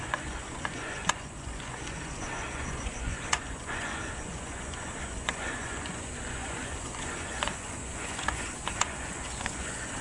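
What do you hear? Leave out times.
Mountain bike ridden along a concrete road: steady wind and tyre noise with scattered sharp clicks from the bike, over a steady high insect buzz.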